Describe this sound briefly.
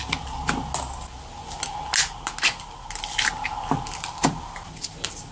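Small plastic pots of modelling clay being squeezed and pressed out by hand onto slime: irregular sharp clicks and crackles of thin plastic, some much louder than others.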